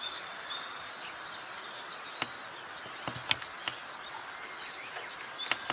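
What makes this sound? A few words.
songbird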